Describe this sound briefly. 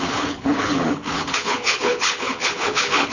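Hand saw cutting through a hardwood chopping board, with steady back-and-forth strokes.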